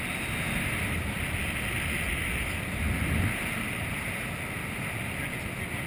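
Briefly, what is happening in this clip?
Steady rush of wind buffeting the microphone.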